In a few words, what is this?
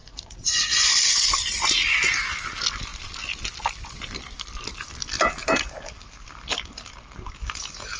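frying egg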